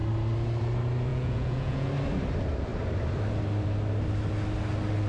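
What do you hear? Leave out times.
Motorcycle engine pulling uphill.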